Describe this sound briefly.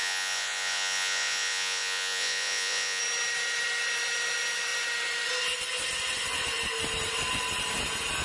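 Handheld angle grinder with a diamond disc cutting through porcelain tile: a loud, steady high whine over gritty grinding noise.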